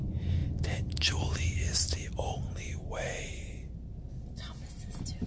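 Hushed, whispered speech over a low, steady rumble like that of a car cabin on the move.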